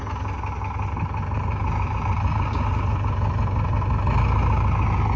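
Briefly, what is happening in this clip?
Diesel engine of a mobile crane running under load, its pitch drifting up and down as it works, with sharp clanks and knocks from the steel load and rigging.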